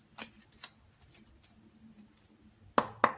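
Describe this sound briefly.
A deck of tarot cards handled on a wooden tabletop: scattered soft taps and clicks of cards as the deck is picked up and handled.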